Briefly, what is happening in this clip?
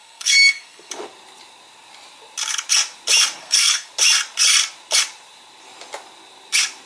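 Small servos in the Walkera Furious 320's arms tilting the motor pods forward and back as the transmitter sticks are moved.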